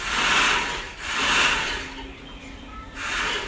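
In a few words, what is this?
sewing machine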